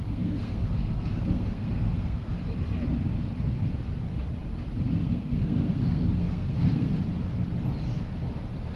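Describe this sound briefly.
Class 142 Pacer diesel railbus heard from inside the saloon while running: a steady low drone from the underfloor diesel engine under the rumble of the wheels on the track.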